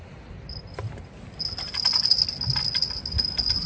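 Fixed-spool sea-fishing reel being wound in, a steady high whirr with fast fine ticking that starts just after a knock about a second in: the angler is striking at a bite and retrieving line.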